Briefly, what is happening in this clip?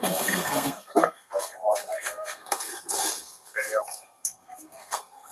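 Indistinct, partly muffled talk, with scattered sharp clicks and knocks from handling.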